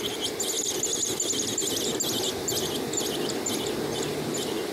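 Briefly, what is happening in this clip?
American robin nestlings giving begging calls.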